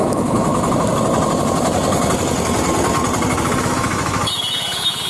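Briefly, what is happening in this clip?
A motor vehicle running steadily.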